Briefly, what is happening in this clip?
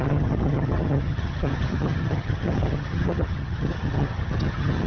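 Wind buffeting the microphone over rough, storm-swollen water.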